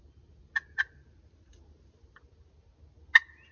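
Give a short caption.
Wild turkey clucking: a few short, sharp notes.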